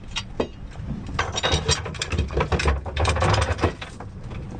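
Heavy stainless-steel anchor chain rattling and clinking as it is fed by hand into the anchor locker: a run of irregular metal clinks that thins out near the end.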